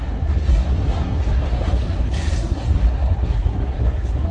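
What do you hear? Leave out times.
BNSF grain train's covered hopper cars rolling past: a steady low rumble of steel wheels on rail, with faint clicking throughout.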